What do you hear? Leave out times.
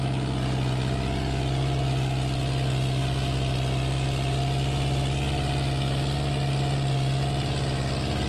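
Sonalika DI-750 III tractor's diesel engine running steadily and loudly under load as it pulls a harrow.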